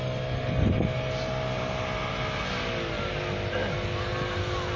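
Boat engines running with a steady drone. About three seconds in, the pitch of the drone drops as a small motorboat passes close alongside. There is a brief low thump about a second in.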